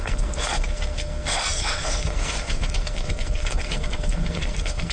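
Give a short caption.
A person eating close to the microphone: chewing with scattered small clicks and taps, over a faint steady hum.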